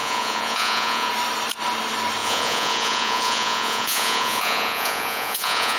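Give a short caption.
Automated coil packing line machinery running with a steady hum, broken by a few sharp knocks.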